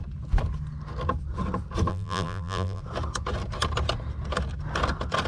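Hand screwdriver backing out a long Phillips screw from the plastic trim under a car dashboard: a steady run of small, irregular clicks and scrapes, with a low hum underneath.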